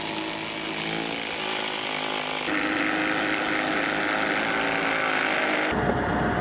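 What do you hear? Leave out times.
Ryobi cordless drill running steadily in long runs, its sound changing abruptly a few times.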